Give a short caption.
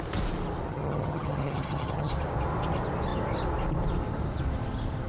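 Birds chirping over a steady outdoor hiss.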